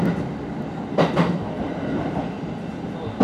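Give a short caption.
Kintetsu Ikoma Line electric commuter train running on the rails, heard from inside the rear cab.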